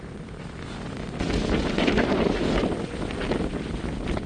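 Wind buffeting the microphone over water rushing and splashing along the hull of a sailing yacht under way. It gets louder about one and a half seconds in.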